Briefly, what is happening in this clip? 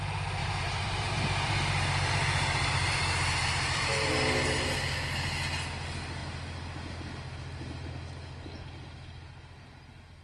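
Diesel-hauled V/Line passenger train passing with a steady low engine drone.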